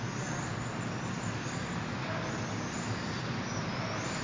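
Electric 1/10-scale RC touring cars running on a carpet track: a steady hiss of drivetrain and tyres with a thin, high motor whine that rises and falls with the throttle.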